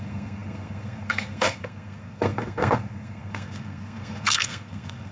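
A few short, sharp clicks and knocks of a small plastic salt container and spoon being handled and put down, over a steady low hum.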